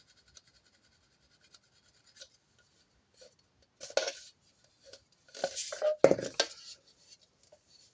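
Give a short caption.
A hand-held rod rubbing and scraping over the thin sheet metal of a phonograph horn while its dents are pushed out.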